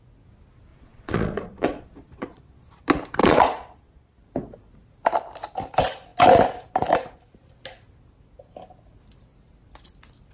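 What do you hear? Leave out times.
A plastic jar with a metal clasp lid being handled and its clasps opened, giving a string of short clicks and knocks.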